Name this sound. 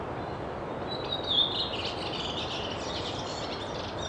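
birds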